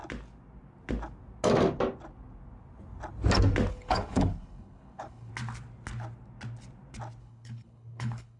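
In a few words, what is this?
clock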